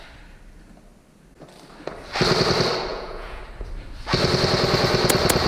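Scar-L airsoft electric rifle firing on full auto out of a window: a short burst about two seconds in, then a longer burst of nearly two seconds, each a rapid even run of mechanical cracks.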